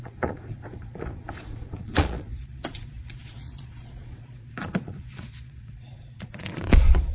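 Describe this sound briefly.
Side cutters snipping plastic zip ties off the hose connections of an outboard oil tank's in-line filter: scattered short clicks and snips, with hose and plastic tank being handled and a few louder thumps. A faint steady low hum runs underneath.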